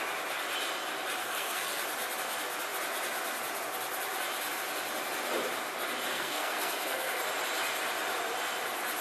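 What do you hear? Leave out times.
Colored pencil shading on paper: a faint, steady scratching.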